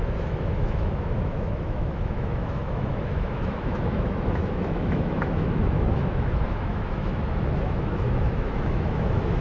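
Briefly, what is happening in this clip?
Wind buffeting a small action-camera microphone: a steady, unevenly fluttering low rumble with a fainter hiss above it.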